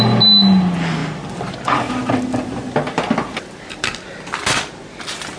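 Countertop air fryer oven beeping twice as its power button is pressed, its fan hum falling in pitch as it spins down. Then light clicks and knocks of a plate and food being handled, with one sharper knock near the end.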